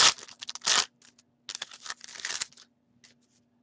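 A trading card pack wrapper is torn open with two sharp rips in the first second. The cards are then slid out and handled, rustling against each other for about a second around halfway.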